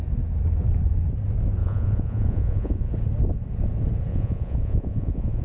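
Open-top safari jeep driving along a dirt forest track: steady engine and tyre rumble, with wind buffeting the microphone.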